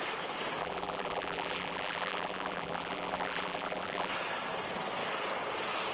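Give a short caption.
Marine One, a Sikorsky VH-3D Sea King helicopter, running on the ground with its turbines and rotor turning: a steady, loud noise under a thin high whine.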